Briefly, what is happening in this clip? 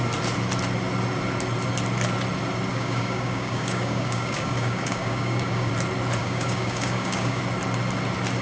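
Light, scattered clicks and taps of a utensil stirring slime in a plastic tub, over a steady low hum.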